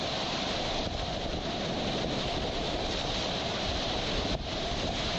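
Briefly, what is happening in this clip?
Whitewater rushing steadily through a river play hole, a continuous wash of water noise.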